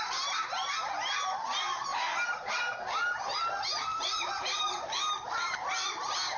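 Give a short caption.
A litter of Great Dane puppies whining and yelping together, many short high cries overlapping into a continuous chorus.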